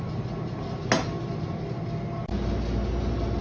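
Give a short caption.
Steady mechanical hum of commercial kitchen equipment.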